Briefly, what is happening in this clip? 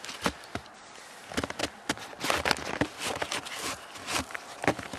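Snowshoe bindings being fastened and the snowshoes shuffled on snow.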